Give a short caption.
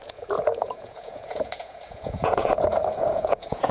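Water gurgling and sloshing around the camera as it goes from the surface to underwater.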